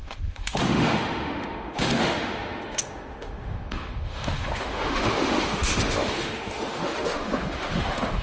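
Two loud shotgun shots about a second apart, each echoing, followed by several fainter sharp reports.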